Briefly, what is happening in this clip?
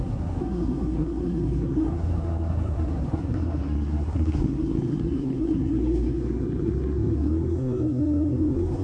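Motorcycle engine running under way on a dirt trail, holding a steady note that changes pitch several times as throttle and gears change.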